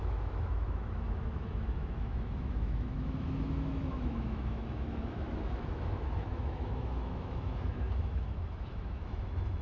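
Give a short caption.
Steady city road traffic with trams moving through a turnaround loop: a continuous low rumble of passing cars and rail vehicles.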